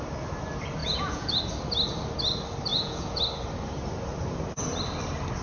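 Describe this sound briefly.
Pale thrush giving its rattling 'jiriri' call.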